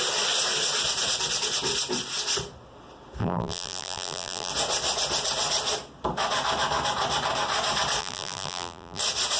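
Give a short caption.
Small wooden blocks being sanded by hand, rubbed back and forth in rapid strokes against an abrasive surface on the workbench. The strokes stop briefly several times, and a few knocks of wood on the bench stand out.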